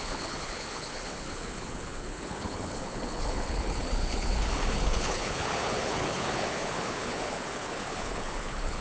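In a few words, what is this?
ocean waves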